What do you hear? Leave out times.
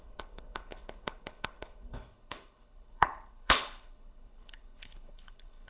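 Fingers tap and scratch at an eggshell in a run of small rapid clicks.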